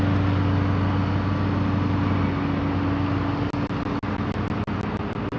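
Steady road-traffic noise, a low rumble with a hum, broken by several brief dropouts in the second half.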